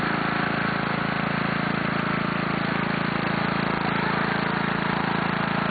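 Riding lawn tractor's engine running steadily as the tractor moves slowly across the grass.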